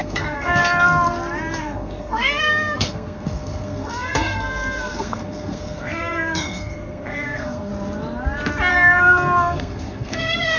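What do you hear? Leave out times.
Several house cats meowing over and over, about ten rising-and-falling meows, begging for the opened tuna, which they take for their own food.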